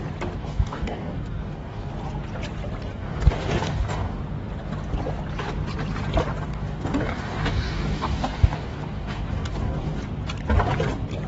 The Thames is a fast flowing river and tides rise and fall surprisingly quickly. At this point you are extremely close to the water and can feel strength of the current and its powerful flow.
England, United Kingdom